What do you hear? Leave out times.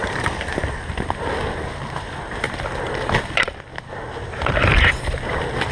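Rustling and crunching of a player moving through woodland brush, in three noisy bursts, with a couple of short sharp cracks between them.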